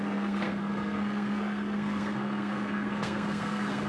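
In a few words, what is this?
cutting machine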